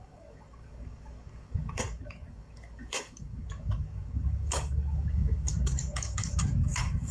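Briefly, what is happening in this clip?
Sharp, irregular plastic clicks and light rattles as small parts and wires of a Stihl MS250 chainsaw are handled and fitted near the carburettor, with a few dull knocks in between.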